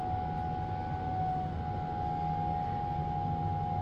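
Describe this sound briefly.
Alstom Metropolis C751C metro train standing at the platform, giving a steady high whine over a low drone.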